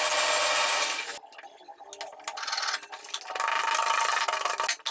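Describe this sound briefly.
Bench-mounted power saw running steadily and cutting wood, cutting the slots in small wooden phone-stand blocks.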